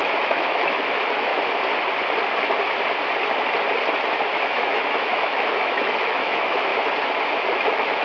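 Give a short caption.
Small waterfall splashing down a rock face into a shallow pool: a steady sound of falling water with no let-up.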